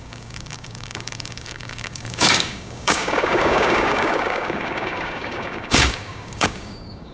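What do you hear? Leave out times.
Three Japanese longbow (yumi) shots: each a sharp crack of the bowstring on release.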